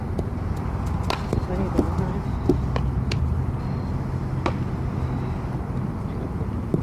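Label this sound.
softball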